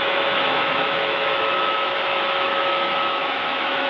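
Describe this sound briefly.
iRobot Roomba 580 robot vacuum running over a hard floor: the even whir of its vacuum motor and spinning brushes, with a steady hum in it.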